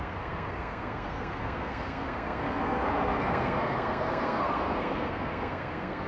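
Street traffic noise, an even rush that swells as a vehicle passes about three seconds in and then eases off.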